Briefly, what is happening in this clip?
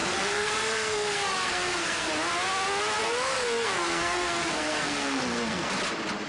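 Loud race car engine heard from inside the cockpit, revving hard and rising and falling in pitch over and over as the car accelerates, shifts and takes corners.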